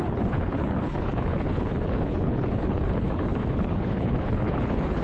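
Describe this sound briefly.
Loud, steady wind buffeting on the camera microphone from a gravel bike riding fast downhill on pavement.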